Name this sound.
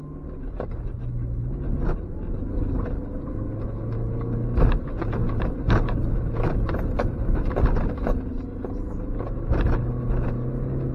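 car engine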